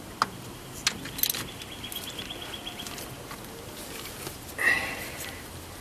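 Hand tools on the thermostat housing bolts of a small-block Chevy V8: a few light metal clicks, then a short run of fine, even clicking like a ratchet wrench being swung back. A louder brief sound comes about four and a half seconds in.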